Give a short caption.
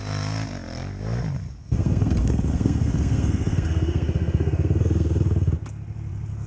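Quad bike (ATV) engine ridden hard, revving up and falling back again and again through throttle and gear changes.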